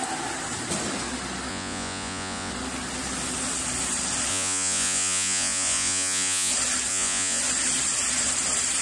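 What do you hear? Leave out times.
A combined hay baler and bale wrapper running: continuous mechanical noise from its motor and moving parts as it bales hay and wraps the bale in film.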